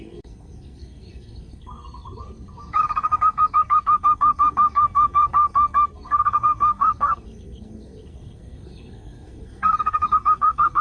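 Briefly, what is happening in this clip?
Zebra dove (perkutut) cooing in rapid staccato runs of evenly spaced notes.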